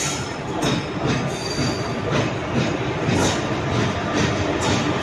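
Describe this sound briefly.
Passenger train coaches rolling along the track, wheels clicking over rail joints with a steady rumble.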